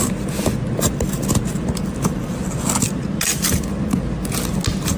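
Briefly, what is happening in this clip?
Small objects being handled at close range: irregular taps, clicks and scrapes.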